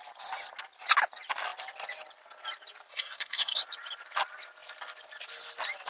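A small hand file scraping across the steel teeth of a handsaw in short, irregular strokes, a thin metallic rasp as the saw is sharpened.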